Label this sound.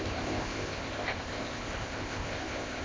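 vehicle engine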